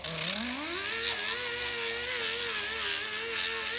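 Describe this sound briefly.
Pneumatic die grinder with a 3-inch Scotch-Brite pad running with a high whine and air hiss. Its pitch dips and recovers again and again as the pad is pressed onto the casting and eased off.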